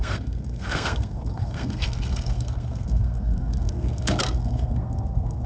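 Water trickling and dripping from bullet-holed plastic water jugs onto a wet board, over a steady low rumble, with a few short crackles near the start and about four seconds in.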